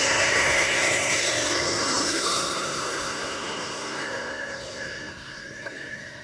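E-flite Icon A5 RC plane's electric motor and pusher propeller whining under power as it takes off. The pitch rises steadily over a few seconds while the sound fades as the plane flies away.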